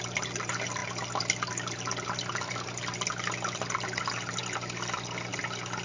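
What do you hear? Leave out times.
Water trickling and fizzing steadily in a running home aquarium, with a steady low hum underneath.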